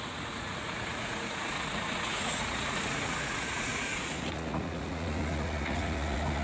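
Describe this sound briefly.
Diesel engine of a Hino truck hauling an excavator on a lowboy trailer, running and growing louder.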